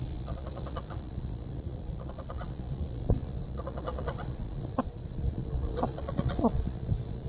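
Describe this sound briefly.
Chickens clucking quietly now and then: single short clucks scattered through, with a few quick runs of soft clucking.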